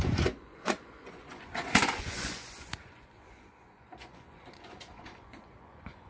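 Clicks, knocks and plastic clatter from a VHS cassette being handled: a cluster of knocks at the start, a single click just after a second, another clunk with rustle about one and a half seconds in, then a few faint clicks.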